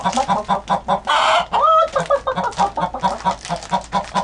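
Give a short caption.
Broody hen clucking rapidly and steadily.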